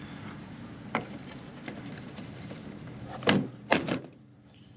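Plastic retaining clips of a GMC Terrain's chrome liftgate trim panel snapping loose as the panel is pried off by hand: a light snap about a second in, then two loud sharp snaps about half a second apart past the middle. A steady low hum sits underneath.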